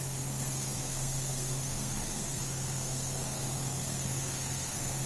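Steady low hum with an even hiss and no distinct events.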